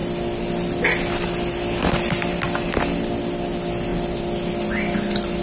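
Steady electrical hum with a thin high whine, and a few short sharp clicks a little past halfway from eating by hand: chewing crisp fried shallots and fingers touching the plate.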